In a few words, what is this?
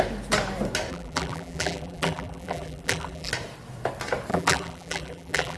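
frying pan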